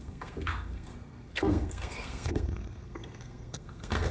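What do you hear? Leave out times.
Irregular footsteps and scuffs on a concrete floor strewn with broken rubble, with knocks from a handheld phone.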